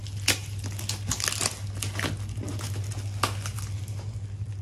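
Glossy gift-wrapping paper crinkling and rustling as a wrapped gift box is unwrapped by hand, with irregular sharper crackles now and then.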